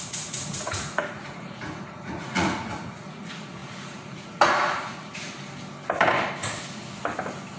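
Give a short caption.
A spoon and dishes clinking, knocking and scraping as filling is scooped onto a plate of wraps, in scattered short strokes.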